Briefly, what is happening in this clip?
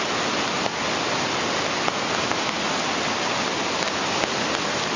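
Swollen river in spate after heavy rain, its rushing water making a steady, even roar of noise.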